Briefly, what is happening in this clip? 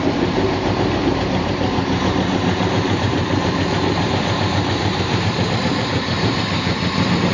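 A Plymouth Fury III's stroked 383 big-block V8 running steadily at idle as the car is moved slowly out of the garage onto the driveway.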